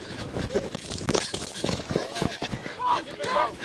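Irregular knocks and thumps picked up by a lacrosse player's body-worn microphone during play, with faint shouted voices about three seconds in.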